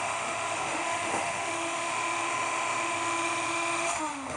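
Electric hand mixer running at a steady whine, its twin beaters whipping cream in a bowl, then slowing down with a falling pitch near the end.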